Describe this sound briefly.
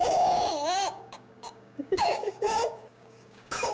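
A baby laughing in repeated fits, breaking off briefly between them.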